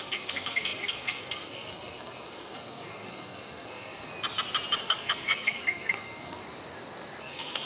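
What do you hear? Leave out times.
Rainforest ambience.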